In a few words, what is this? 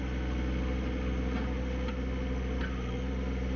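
tractor engine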